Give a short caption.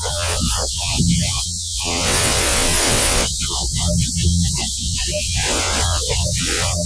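Steady electrical mains hum with hiss. Underneath it a man's voice comes through faintly in irregular low pulses, too garbled to make out words.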